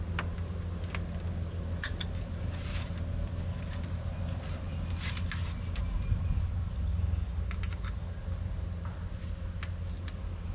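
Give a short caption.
Light, scattered clicks and scrapes of split bamboo strips and a metal tool working the rim of a woven bamboo basket, over a steady low hum.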